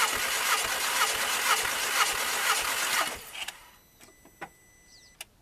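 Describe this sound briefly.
Starter motor cranking a VW Golf Mk4's 2.0-litre four-cylinder engine without it firing, ignition and fuel pump disabled for a dry compression test.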